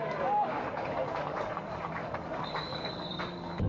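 Shouting voices of players and spectators at a football match, then a referee's whistle blown in one steady blast of just over a second near the end. The sound then cuts abruptly to loud wind noise.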